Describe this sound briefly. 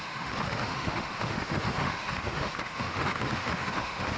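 Wind rushing over a microphone held out of the window of a bus travelling fast, mixed with road and engine noise, fluttering and gusting throughout.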